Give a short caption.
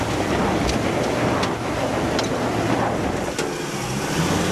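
Four-wheel-drive vehicles driving off-road in a series of short clips: engines working over a rough, rocky track and water splashing through a creek crossing.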